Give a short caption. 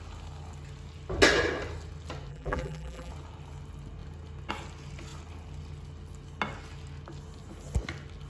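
Pasta being stirred and tossed into vegetables in a metal kadhai with a spatula.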